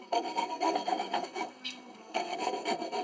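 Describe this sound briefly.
Jeweller's piercing saw cutting through a platinum ring to open the back holes of a stone setting.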